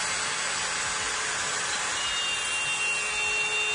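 Plunge router running at full speed, a steady high whine over a dense hiss, as the bit cuts a circular speaker hole in a wooden front baffle. A thin, higher whistle joins about two seconds in.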